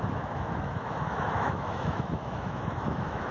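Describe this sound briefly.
Wind buffeting the microphone of a camera carried on a moving bicycle, over the tyre noise of cars passing in the adjacent traffic lanes, which swells and fades several times.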